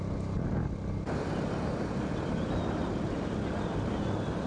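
A vehicle engine running with a steady hum. About a second in, a loud rush of wind and road noise suddenly comes in and covers it for the rest of the stretch, as the vehicle moves along the road.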